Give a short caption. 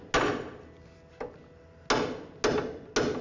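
Hammer blows on the lower ball joint pinch bolt in a Ford Escape's front steering knuckle, driving the stuck bolt out.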